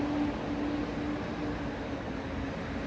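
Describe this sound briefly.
City street traffic.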